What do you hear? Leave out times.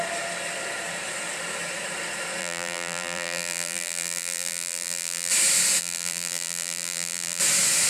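Steam locomotive, the L&YR Class 27 0-6-0 No. 52322, starting away. Two short whistle toots.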